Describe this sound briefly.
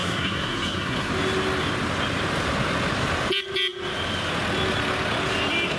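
Busy street ambience: vehicles running and several horns tooting, over indistinct chatter of a crowd. The sound breaks off briefly at a few edit cuts.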